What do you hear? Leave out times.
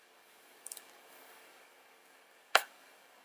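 A few sharp clicks and taps as a paintbrush and canvas board are handled on a wooden table.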